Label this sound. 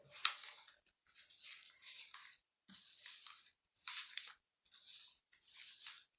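playing cards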